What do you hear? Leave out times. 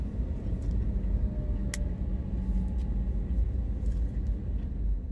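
Car cabin road noise: a steady low rumble of a moving car heard from inside.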